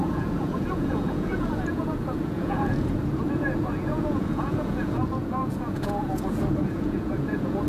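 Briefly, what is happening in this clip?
Steady road and engine noise inside a moving car's cabin, with a car radio playing faintly underneath.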